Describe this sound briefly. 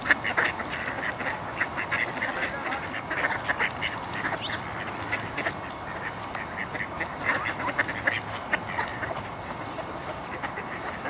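A flock of mallard ducks quacking and chattering while being fed.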